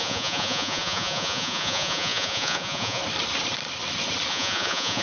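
Steady rush of flowing creek water, with a few light knocks and clicks of PVC pipe being worked into a 45-degree elbow fitting between about one and a half and four and a half seconds in.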